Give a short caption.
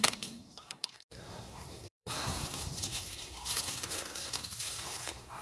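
Crinkling and rustling from hands working among potted plants and a black plastic grow bag of soil.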